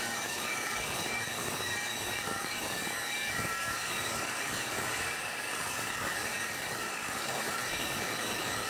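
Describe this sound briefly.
TIG welding arc on 6-inch stainless steel pipe, running steadily with a hiss and buzz while the ceramic cup scrapes as it is walked along the joint.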